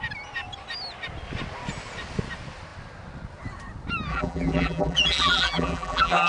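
Ring-billed gulls calling: scattered short, high squeals, then one loud, long wavering call about six seconds in.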